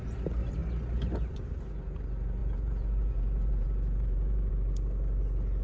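Car running, heard from inside the cabin as a steady low rumble.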